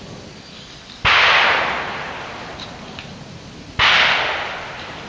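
Two shotgun shots about two and a half seconds apart, each followed by a long echo fading away.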